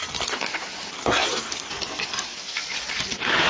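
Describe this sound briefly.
Food-prep sounds: a stainless steel mixing bowl and utensils clink and scrape as food is tossed in flour.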